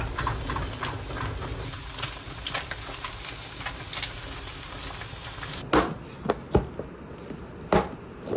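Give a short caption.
Doenjang soup with greens and tofu boiling in a heavy pot, a steady bubbling with many small pops.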